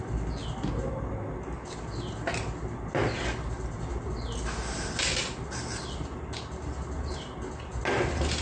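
Stainless steel plates clanking against the table a few times, the loudest clank near the end as a plate is set down. Soft sounds of eating rice by hand come in between.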